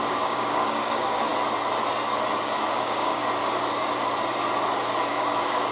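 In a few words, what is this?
dip tank agitator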